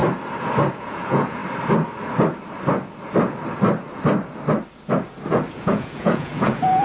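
GWR 45xx-class Prairie tank steam locomotive working a train, its exhaust beating in a steady rhythm of about two beats a second that quickens slightly. Its steam whistle sounds near the end, bending up in pitch and then holding.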